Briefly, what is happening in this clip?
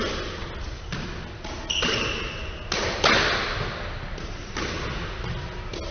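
Squash rally: the rubber ball smacking off rackets.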